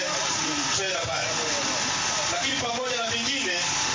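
A man speaking Swahili into a handheld microphone, talking continuously over a steady background noise.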